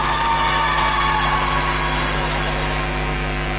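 Stage sound system left running after the band stops: a steady hiss with a low electrical hum, slowly fading out.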